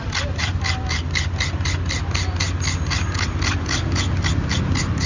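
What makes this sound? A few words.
coconut scraping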